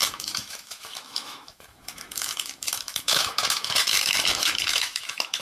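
Clear plastic wrapping being peeled and crinkled off a metal Poké Ball tin, a stream of crackles and small clicks, busiest in the second half.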